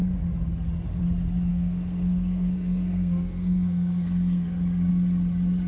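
Lamborghini Aventador SV Roadster's V12 with its Capristo exhaust running at a steady engine speed: a constant low drone with a slight drop in pitch about half a second in.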